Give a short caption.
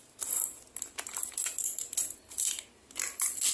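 Parchment paper rustling and crinkling in many short, irregular crackles as it is peeled away from a set block of curry roux.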